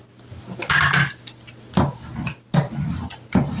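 A plastic rolling pin and a pizza cutter being handled on a countertop: one louder clatter about a second in, then several sharp clicks and knocks.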